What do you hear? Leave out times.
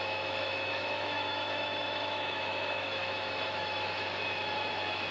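A 1991 Honda CRX's 1.6-litre four-cylinder engine running hard at a nearly steady high speed on a chassis dynamometer, its drive wheels spinning the dyno rollers with a whine.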